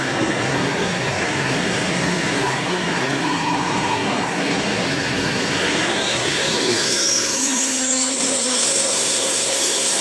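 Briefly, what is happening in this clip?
John Deere Pro Stock pulling tractor's turbocharged diesel engine running hard under load as it pulls the sled.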